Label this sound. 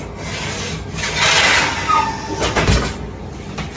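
oven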